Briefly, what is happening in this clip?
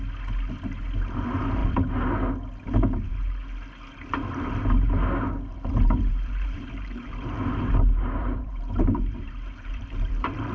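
Single racing scull being rowed.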